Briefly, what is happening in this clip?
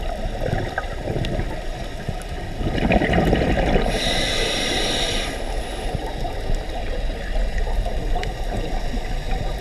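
Scuba regulator breathing heard underwater.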